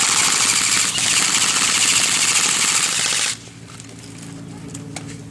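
Airsoft rifle firing on full auto in two long bursts, a short one of about a second and a longer one of about two and a half seconds, each a fast, even run of shots. The firing cuts off about three and a half seconds in.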